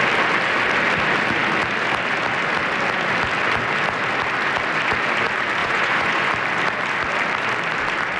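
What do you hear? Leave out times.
A large audience applauding steadily, a dense, even wash of clapping.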